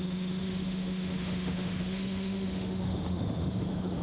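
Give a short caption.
Hexcopter's six electric motors and propellers running with a steady hum in flight, picked up close by a phone mounted beneath the craft.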